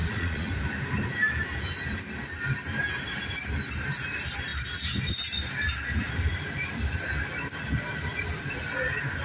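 Freight train's hopper cars rolling past: a steady low rumble of steel wheels on rail, with high-pitched wheel squeal that comes and goes.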